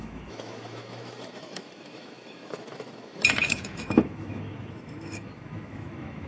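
Metal clinking about halfway through, then one sharp clink a moment later: a rusted wheel from an old foot air pump knocking against its steel axle rod as it is slid along and off the rod.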